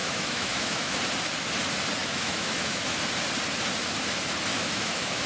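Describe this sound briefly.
Waterfall pouring over a rock ledge: a loud, steady rush of whitewater.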